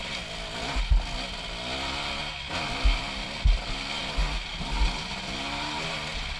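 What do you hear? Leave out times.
Honda CRF250 dirt bike's single-cylinder four-stroke engine through an HGS aftermarket exhaust, revving up and down as it climbs a rough trail, with low thumps and a few sharp knocks.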